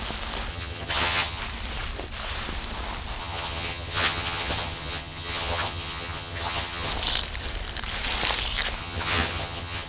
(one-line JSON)
{"title": "path of seasons, Piramida, Maribor - ice-crystal", "date": "2013-12-18 20:31:00", "description": "white fog, full moon, meadow covered with frozen carpet", "latitude": "46.57", "longitude": "15.65", "altitude": "385", "timezone": "Europe/Ljubljana"}